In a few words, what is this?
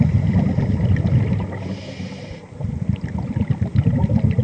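scuba bubbles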